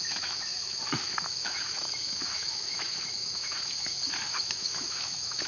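Steady high-pitched insect chorus droning without a break, with footsteps on a dirt path and a few small knocks, the sharpest about a second in.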